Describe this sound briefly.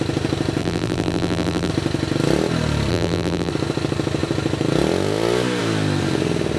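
A few light knocks and clicks.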